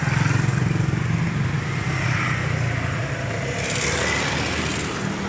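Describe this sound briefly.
Toyota Grand Avanza 1.3-litre petrol engine running with the hood open, a continuous low engine hum.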